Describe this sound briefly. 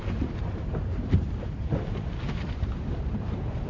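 Motorboat under way on open water: a steady rush of water and low rumble, with wind buffeting the microphone.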